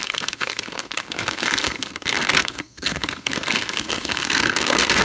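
Clear plastic bag crinkling as hands unwrap it, with a brief pause about two and a half seconds in.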